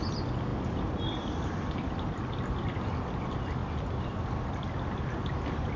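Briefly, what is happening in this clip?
Backyard water fountain's jets splashing and pattering steadily.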